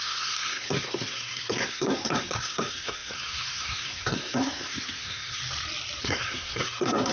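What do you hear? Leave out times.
Marinated chicken sizzling in a wok, with clusters of sharp clanks and scrapes from a metal spoon against the steel bowl and the pan.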